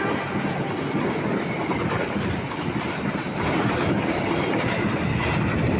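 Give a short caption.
Stainless steel passenger coaches of a locomotive-hauled train rolling past at speed, a steady rush of wheels on rail.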